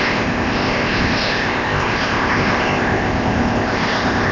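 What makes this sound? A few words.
jet engine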